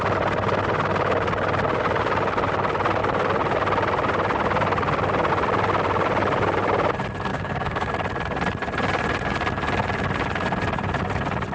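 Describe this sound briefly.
Steady rushing noise with a low hum, the engine and rotor noise heard aboard the aircraft filming from the air.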